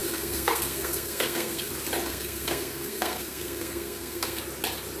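Metal spoon clicking and scraping against a plate and pan as chopped onion is pushed into hot oil, with irregular clicks about once or twice a second over a faint sizzle.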